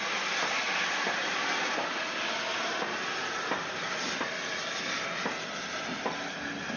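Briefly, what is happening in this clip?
A passenger train running slowly past close by, hauled by GWR Hall class 4-6-0 steam locomotive No. 4953: steady steam hiss with irregular wheel clicks over the rail joints.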